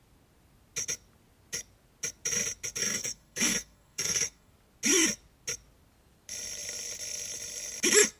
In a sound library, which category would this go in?
Sound effects > Human sounds and actions